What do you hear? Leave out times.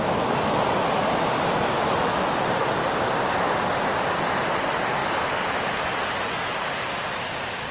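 Ocean surf breaking and washing in, a continuous rush of waves.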